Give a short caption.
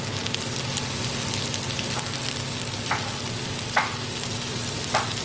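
Breaded chicken tenders frying in a pan.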